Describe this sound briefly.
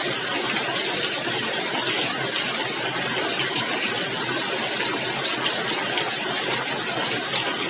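Steady rain pattering on a tiled roof, a dense, even patter that holds at the same level throughout.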